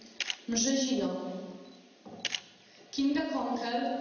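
Camera shutter clicking twice, about half a second and two and a half seconds in, with a voice speaking between and after the clicks.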